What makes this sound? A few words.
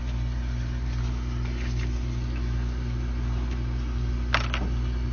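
hot air station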